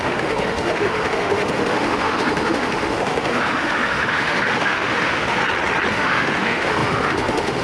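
LEGO train running along plastic track, a steady rattling clatter of wheels and motor with many fine clicks, over a background hubbub of voices in the hall.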